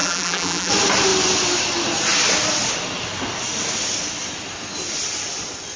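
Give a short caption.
Hankyu electric commuter train braking into a station: a whine slides steadily down in pitch as it slows, with wheel clicks over the rails.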